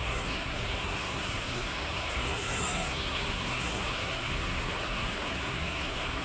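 Steady, even outdoor background rush, strongest in the low end, with no clear event standing out.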